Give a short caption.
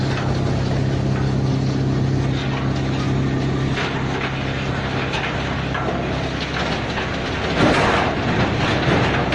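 Tub-type tree root grinder running with a steady machine hum, wood cracking and crunching as roots and stumps are ground into chips.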